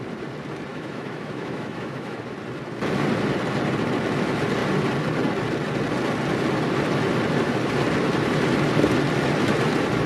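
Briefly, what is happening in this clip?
Heavy rain falling on a car's roof and windshield.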